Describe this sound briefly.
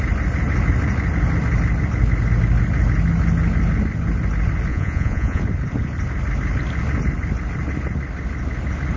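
The 6.5L turbo diesel V8 of a 1994 GMC Sierra 3500 bucket truck running steadily, driving the hydraulics that raise the Versalift insulated boom.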